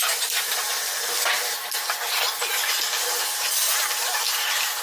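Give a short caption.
Close-miked eating sounds: metal chopsticks clicking against a plate and quiet chewing of stir-fried cabbage and sundae, with a few short sharp clicks standing out.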